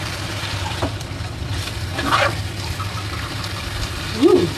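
Fried instant noodles sizzling in a frying pan as they are tossed with metal tongs, with light clicks of the tongs against the pan. A short vocal sound comes near the end.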